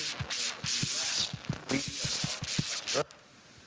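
Clothing rubbing and scraping against a clip-on microphone in short bursts, with many dull knocks, over a man's voice as he lectures.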